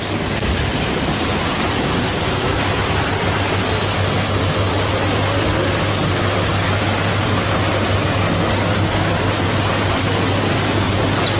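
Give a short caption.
Steady rushing splash of an artificial waterfall pouring into a pool.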